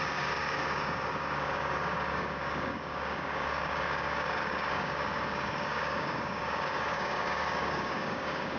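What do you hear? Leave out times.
The logger/baler's Detroit diesel engine running steadily at idle.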